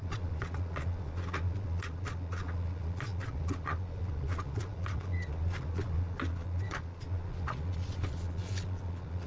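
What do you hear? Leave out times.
Kitchen knife chopping celery, cherry tomatoes and apple on a plastic cutting board.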